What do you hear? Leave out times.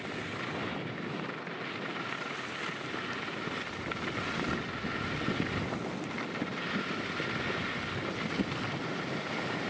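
Steady rushing noise of wind on the microphone mixed with ski edges scraping over hard-packed snow as a slalom skier turns through the gates.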